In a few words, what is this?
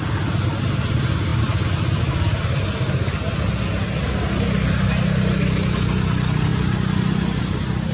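engine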